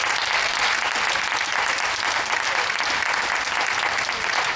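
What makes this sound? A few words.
crowd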